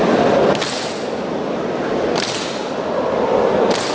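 Drill rifles snapped through a silent drill routine: three sharp swishing strokes about a second and a half apart, as the squad moves its rifles in unison.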